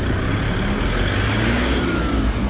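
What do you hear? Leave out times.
City street traffic: cars and trucks driving past, engines over a steady low rumble.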